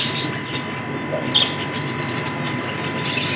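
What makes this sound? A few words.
bird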